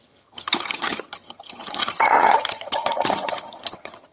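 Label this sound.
snack packaging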